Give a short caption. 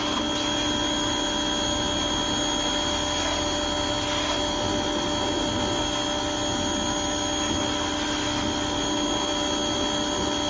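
Pressure washer running steadily with a hum while its wand sprays water onto a plastic wheeled trash bin.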